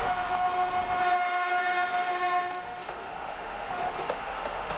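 Horn of a small DR class 102 diesel shunting locomotive, one long steady blast that cuts off about two and a half seconds in. Then the locomotive's engine and wheels on the rails are heard as it rolls past.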